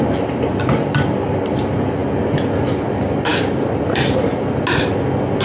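Eating at the table: a metal spoon clicks against tableware twice about a second in, then a few short noisy mouth sounds of eating a soupy noodle dish, over a steady background hum.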